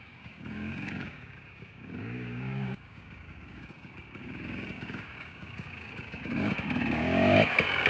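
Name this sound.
dirt bike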